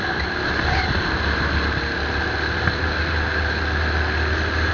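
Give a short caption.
Racing kart engine heard from the kart's onboard camera, its pitch climbing along each straight and dropping back for the corners several times. A few sharp knocks stand out over the engine.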